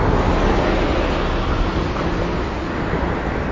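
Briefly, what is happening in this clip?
A vehicle passing by.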